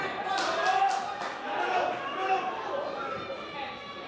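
Footballers' shouts and calls echoing around a near-empty stadium, with several sharp thuds of the ball being kicked about half a second to one and a half seconds in.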